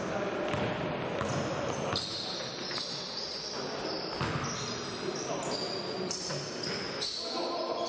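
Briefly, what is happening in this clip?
A basketball bouncing repeatedly on a gym floor during play, with players' voices echoing in a large sports hall.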